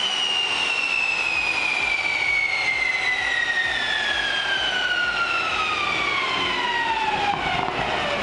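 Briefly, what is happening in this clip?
Toyota GR Supra's turbocharged engine with a turbo-back exhaust, running on a chassis dyno together with the rollers.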